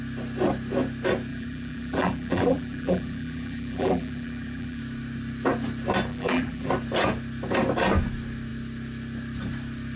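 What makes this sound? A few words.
cloth rubbing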